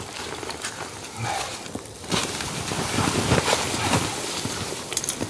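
Boots stepping and crunching in shallow snow with scattered knocks. About two seconds in, a louder rustling starts suddenly as the nylon tent fly is handled, with small clicks and crinkles through it, then eases off.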